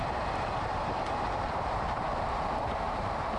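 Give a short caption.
Car at track speed, heard mostly as steady wind and road noise over its engine.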